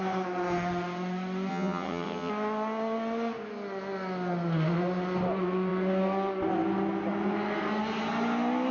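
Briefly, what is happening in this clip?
Ford Escort Mk2's naturally aspirated 2.5-litre Cosworth YB four-cylinder racing engine at full throttle on a hillclimb run.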